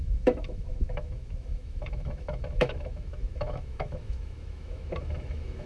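Scattered light knocks and clicks as metal epoxy resin and hardener cans are handled and set down on an OSB workbench, about eight in all with the sharpest about two and a half seconds in, over a steady low rumble.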